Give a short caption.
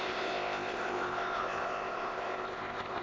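WPL C24 RC truck's small brushed electric motor and gearbox whining as it drives, the pitch wavering up and down with the throttle.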